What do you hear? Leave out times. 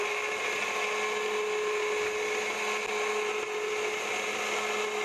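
Electric mixer grinder with a steel jar grinding chutney.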